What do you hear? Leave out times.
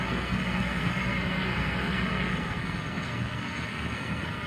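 Diesel dump truck engines running as the trucks drive across a dirt work site.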